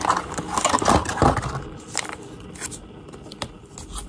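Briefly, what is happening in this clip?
Preparing an instant stick drink at a table.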